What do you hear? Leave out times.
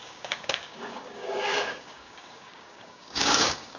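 Sugar being scorched dark with garlic and spices in a wok, the colour base for a pa-lo stew, heard as faint cooking with scattered knocks and scrapes.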